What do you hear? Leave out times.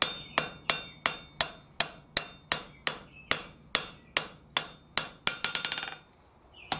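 Hand hammer striking a red-hot steel rod's ball end on an anvil, forging the ball round.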